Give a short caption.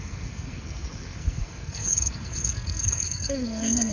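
Insects chirping high and shrill in the open: a faint steady buzz.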